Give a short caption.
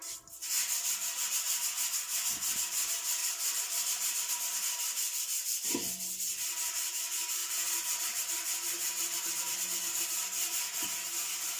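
Steel wool pad scrubbed hard and fast against a perforated washing-machine tub, a steady rubbing that is scouring off caked-on grime.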